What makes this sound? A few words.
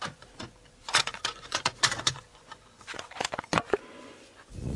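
ratchet wrench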